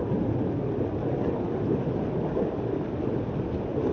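Fast-flowing river current rushing steadily over its bed.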